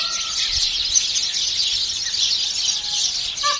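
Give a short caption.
Birds calling at dawn: a steady, dense high chirping throughout.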